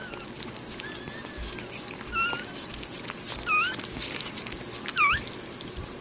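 Newborn Maltese puppy giving about six faint, thin, high-pitched squeaks, the later ones louder and swooping down then up in pitch, over faint clicking and rustling.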